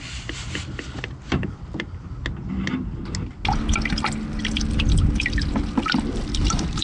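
Fluid draining from the car and dripping into liquid below, many small drops plinking and trickling. The dripping gets busier about three and a half seconds in, and a low steady hum joins it.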